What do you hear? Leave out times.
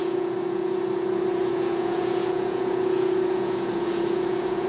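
Compressed-air paint spray gun hissing as it sprays paint onto a CNC-cut MDF panel, over a steady hum.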